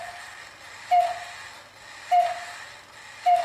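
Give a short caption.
Antique owl-shaped wall clock striking the hour.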